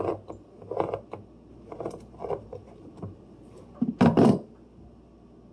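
Hand-held crank can opener cutting round the rim of a tin can, in short turns about a second apart. About four seconds in comes a loud double clack.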